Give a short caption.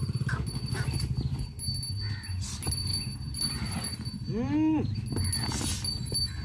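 Irregular scuffing and rustling as a tethered young bull lunges and turns on dry dirt.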